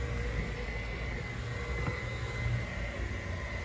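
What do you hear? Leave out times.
AEG Ultimate 8000 cordless vacuum, used as a handheld with a brush nozzle, running steadily as it is worked over car carpet. It makes a rush of air with a steady high whine.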